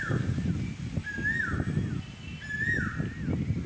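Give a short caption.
Asian koel (koyal) calling.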